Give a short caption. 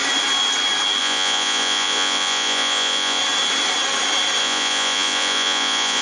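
Household stand mixer's motor running steadily at its top speed, a constant hum with a high whine, as it kneads a very wet pizza dough.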